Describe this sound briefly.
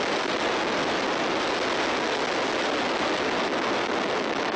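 RIB boat under way.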